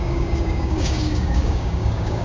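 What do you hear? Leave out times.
Voith DIWA automatic gearbox on a city bus whistling under braking: a whine of several tones gliding downward as the bus slows, with the low engine and road rumble heard from inside the cabin. Later a steadier whistle comes in.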